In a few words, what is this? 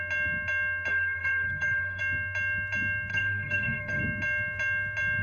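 diesel locomotive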